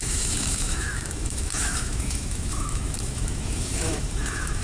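Open wood fire of firewood and dry palm fronds burning, with a few sharp crackles and pops over a steady low rush.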